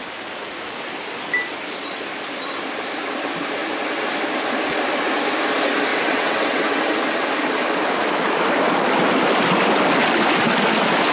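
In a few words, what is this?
stream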